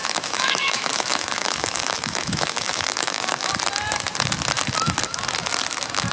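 Dense, irregular crackling ticks throughout, with a few faint distant shouts from players on the pitch.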